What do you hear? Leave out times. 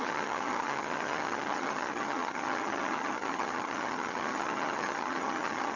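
13-inch conic silver crackling fountain firework burning: a steady rushing jet of sparks laced with dense, fast crackling that holds evenly throughout.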